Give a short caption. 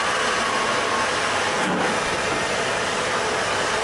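Handheld gas torch flame hissing steadily as it heats a copper fitting for soldering.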